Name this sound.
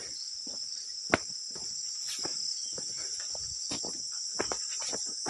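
rooster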